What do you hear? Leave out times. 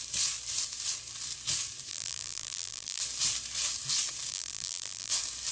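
Flaked smoked herring with chopped onions and habanero pepper sizzling in hot oil in a pan, with a spoon mashing and stirring it against the pan in repeated short strokes.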